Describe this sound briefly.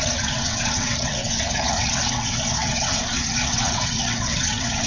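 Steady background noise: a constant low hum under an even hiss.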